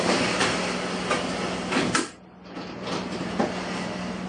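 Water running from a tap, shut off about two seconds in, with a few sharp clicks; a fainter hiss follows over a steady low hum.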